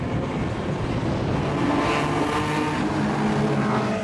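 Street-legal race cars' engines at high revs on the circuit, the engine note stepping in pitch a few times as they accelerate.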